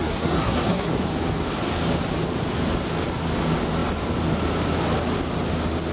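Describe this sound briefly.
Boat's engine running steadily under way, with wind buffeting the microphone and water rushing past the hull.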